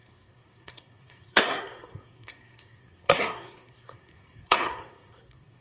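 Kitchen knife chopping through raw chicken onto a thick wooden block: three sharp chops about a second and a half apart, each ringing briefly off the wood, with a few light knocks between.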